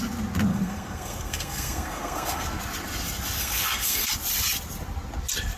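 Gloved hand turning a FASS fuel filter canister back onto its housing: scattered clicks and rubbing over a low, steady rumble.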